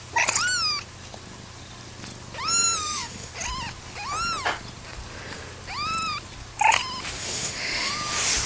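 Young kittens mewing: a string of about eight short, high-pitched mews, each arching up and then down in pitch, some faint.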